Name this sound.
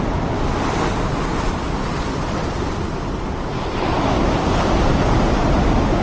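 ocean waves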